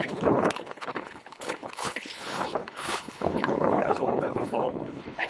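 Footsteps crunching over beach shingle and loose stones, an uneven run of steps.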